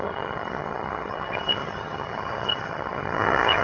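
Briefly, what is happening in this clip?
Radio-controlled model plane's motor and propeller heard from a distance, swelling and fading several times as it circles overhead, with a few short high chirps.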